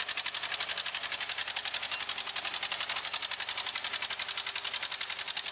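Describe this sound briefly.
Mauldin 1500 asphalt paver running and driving, its engine and machinery making a loud, fast, steady clatter.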